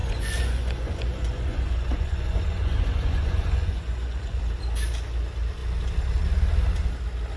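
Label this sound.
dump truck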